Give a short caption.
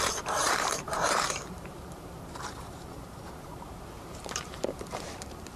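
Rustling and scraping handling noises.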